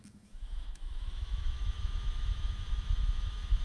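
A Red Magic 3S smartphone's built-in cooling fan spinning up. Its whine rises in pitch about a second in, then holds as a steady high whine over a low rumble, recorded with the volume boosted.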